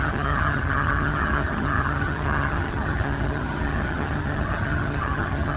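Many crows cawing faintly, their calls overlapping without a break, over a steady low electrical hum in the old recording.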